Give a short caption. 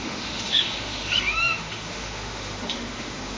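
Barred antshrike singing: two songs, each a fast run of rapidly repeated notes.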